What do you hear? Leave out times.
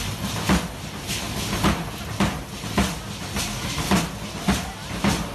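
Matachines dance rhythm.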